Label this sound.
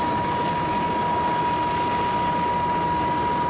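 engine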